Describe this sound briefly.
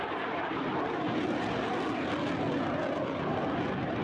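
Eurofighter Typhoon's twin Eurojet EJ200 turbofan engines: loud, steady jet noise as the fighter flies its display overhead.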